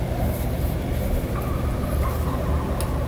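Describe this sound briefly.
A steady low rumble.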